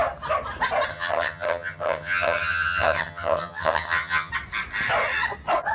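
A dog barking over and over in short yaps, about three a second, with one longer drawn-out cry about two and a half seconds in.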